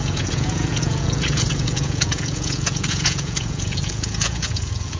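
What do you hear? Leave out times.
An egg frying in hot oil in a steel wok, a steady sizzle full of small crackles and pops.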